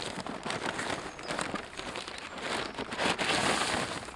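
Paper and plastic packaging rustling and crinkling as items are pulled out of a large paper sack, louder about three seconds in.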